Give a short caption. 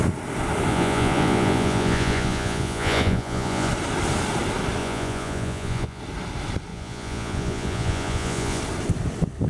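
Small waves breaking and washing up onto a sandy beach in a continuous surging wash, with wind buffeting the microphone.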